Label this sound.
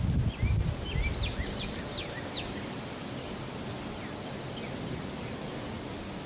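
outdoor ambience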